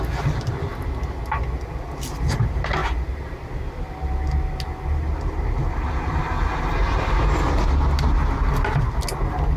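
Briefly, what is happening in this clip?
Steady low background rumble, with several light clicks and taps from a circuit board and a soldering iron being handled.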